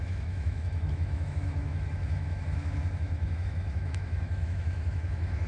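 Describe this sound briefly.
Autorack cars of a Norfolk Southern freight train rolling slowly through a curve during a shoving move.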